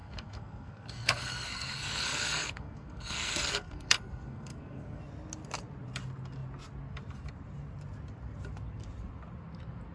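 Cordless drill driving screws into a plastic mirror housing, its motor whirring in two short runs about one and three seconds in, with small clicks of handling, over a steady low rumble.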